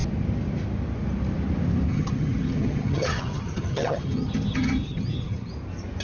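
Stainless-steel ladles and pots clinking a few times as food is served, with several sharp clinks in the middle, over a steady low rumble of road traffic.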